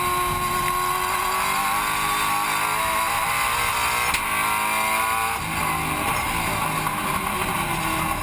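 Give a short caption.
Holden Commodore V8 Supercar's 5.0-litre V8 at racing speed, heard from inside the stripped cockpit: the engine note climbs and falls again and again through gear changes and corners, with brief dips in revs on the overrun.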